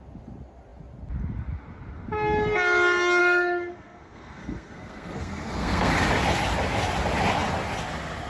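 CrossCountry Class 220 Voyager diesel multiple unit sounding its two-tone horn, a higher note then a lower one, for about a second and a half. A few seconds later the train passes close by, its engine and wheel noise swelling to a peak and then easing off.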